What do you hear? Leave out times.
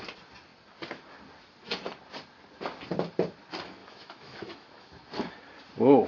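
Footsteps on the loose rock and gravel floor of a mine tunnel.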